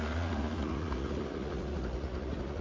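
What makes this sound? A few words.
motor scooter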